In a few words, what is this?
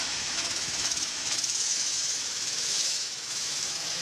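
go-kart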